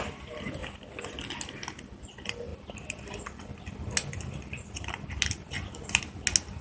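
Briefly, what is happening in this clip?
A small plastic packet holding a SIM-ejector pin crinkling and crackling as fingers handle and open it.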